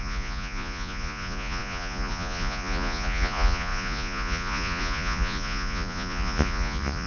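Outdoor marsh ambience: a steady hiss of insects with a low, uneven rumble underneath and a couple of faint clicks.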